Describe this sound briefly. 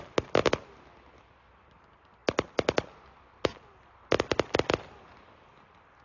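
Display-grade 1.3G fireworks going off in volleys of rapid, sharp cracks and bangs, with a few brief lulls between the clusters.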